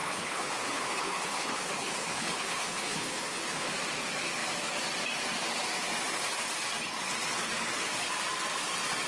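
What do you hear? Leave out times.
Model railway trains running on the track.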